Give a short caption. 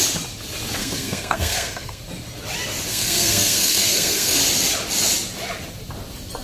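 A steel-framed folding wagon being handled: its fabric and frame rustle.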